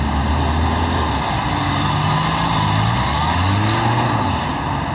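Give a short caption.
Small pickup truck's engine running as it drives along a road among passing cars.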